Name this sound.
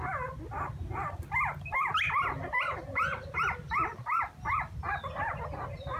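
puppy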